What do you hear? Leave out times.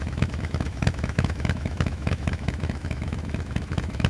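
Harley-Davidson Forty-Eight's air-cooled V-twin idling through Vance & Hines exhausts with an uneven, choppy beat.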